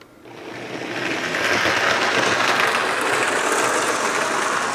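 Bachmann HO-scale James model steam locomotive running on its track with a flat car in tow: a steady whir and rolling rattle of the small electric motor and wheels that builds up over the first second or so and then holds.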